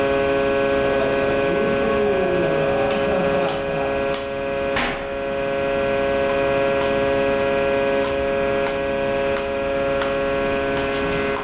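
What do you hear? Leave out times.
Steady hum of many fixed tones from the compression testing machine.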